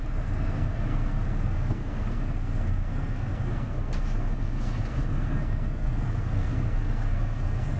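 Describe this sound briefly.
Steady low hum and rumble of room and recording-system background noise, with a few faint clicks scattered through it.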